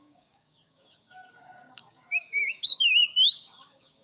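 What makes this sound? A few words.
magpie-robin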